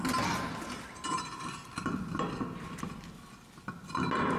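Steel wheel clanking and scraping against the hub and wheel studs as it is lifted onto the car: several sharp metal knocks with a short ring, and louder scrapes just after the start and near the end.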